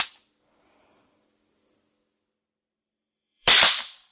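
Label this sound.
pistol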